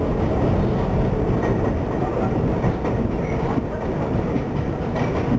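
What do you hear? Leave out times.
New York City subway 7 train running at speed on elevated track, heard from inside the car: a steady loud rumble of wheels and running gear with the clickety-clack of the wheels over the rail joints.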